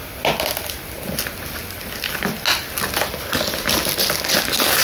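Utility knife cutting plastic shrink wrap on a cardboard box: a few sharp clicks and scrapes of the blade, then faint crinkling of the plastic film that grows near the end.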